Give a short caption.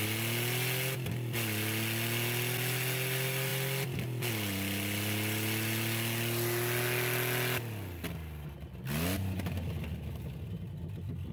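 A stripped GM pickup's engine is revved hard and held high, dropping back and climbing again several times. It is doing a burnout, with a rear wheel on a flat tire spinning in place until it smokes.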